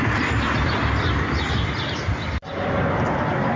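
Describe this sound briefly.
Small birds chirping in short, scattered high calls over a steady outdoor background hiss.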